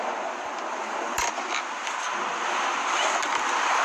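Loud rushing noise of the Starship Mk1 failure during a cryogenic pressure test: the vented vapour cloud pours out, slowly growing louder. A sharp bang comes about one and a half seconds in, with a few fainter pops later.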